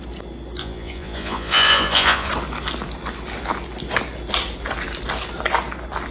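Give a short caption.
A German shepherd eating meatloaf off a plate.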